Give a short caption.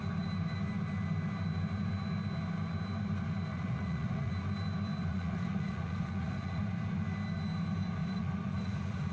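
SpeedLight laser cutting machine running as it cuts corrugated cardboard.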